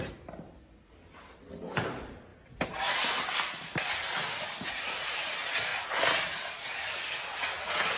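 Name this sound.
floor spreader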